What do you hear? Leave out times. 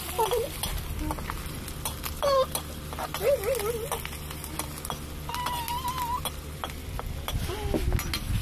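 A metal spoon scraping and clinking against a steel wok as food is stirred, with a light sizzle of frying. The clinks come irregularly.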